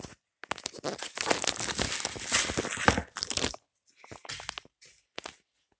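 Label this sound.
plastic bag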